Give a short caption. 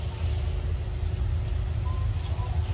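Forest ambience: a steady high insect drone over a low rumble.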